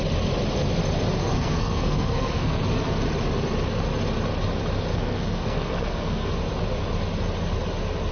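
Backhoe loader's diesel engine running steadily close by, growing slightly fainter as the machine pulls away down the flooded street.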